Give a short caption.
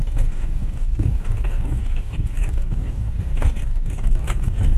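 Land Rover Freelander 1 TD4 driving slowly along a rough, rutted green lane, heard from inside the vehicle. A steady low rumble runs throughout, broken by scattered knocks and rattles as the tyres and body go over stones and bumps.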